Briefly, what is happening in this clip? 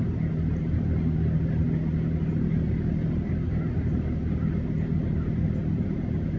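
Large poultry-house exhaust fans running: a steady drone with a constant low hum.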